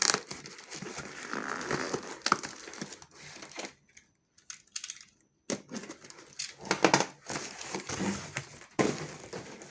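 Cardboard carton being cut open with a snap-off utility knife, then torn and crumpled by hand: irregular rustling, scraping and tearing, with a brief near-quiet pause about halfway through.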